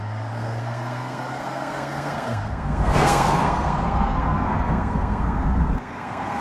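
Audi A5 Sportback g-tron's 2.0 TFSI four-cylinder running on the road. First a steady engine hum slowly rising in pitch, then the car passing close with a rush of tyre and wind noise about three seconds in. A second pass-by swells near the end and cuts off abruptly.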